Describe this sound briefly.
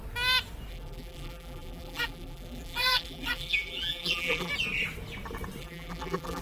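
Caged zebra finches calling: repeated short, nasal beeping calls from several birds.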